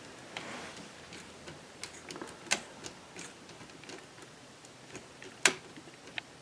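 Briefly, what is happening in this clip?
Screwdriver turning a small screw to fasten a print head onto a 3D printer frame: scattered faint clicks and ticks.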